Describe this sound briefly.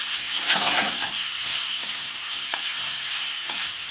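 Fried rice and vegetables sizzling in a nonstick frying pan while a wooden spoon stirs through them: a steady hiss with a few louder scraping strokes.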